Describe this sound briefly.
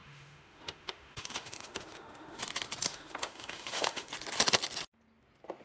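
Groceries and packaging handled into clear plastic organizer bins: rustling paper towel and crinkling wrappers, with clicks and clinks of aluminium drink cans and plastic set down, in short bursts with pauses.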